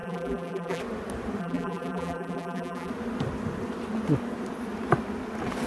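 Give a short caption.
Honeybees humming steadily over an open hive's frames.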